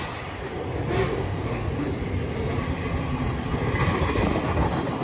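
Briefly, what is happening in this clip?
Freight train passing close by.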